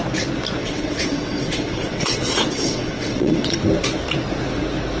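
Close-up eating of river snails by hand: small irregular clicks of snail shells against each other and the plate, with chewing, and one sharp shell click a little over two seconds in.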